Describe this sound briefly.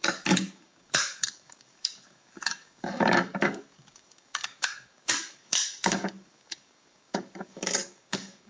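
A plastic TV remote control being smashed: a series of hard, sharp blows in quick clusters.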